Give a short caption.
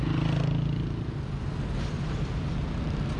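Road traffic of trucks, cars and motorcycles passing, a steady mix of engine rumble and tyre noise.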